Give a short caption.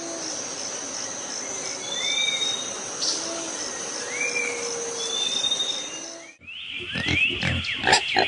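Forest ambience.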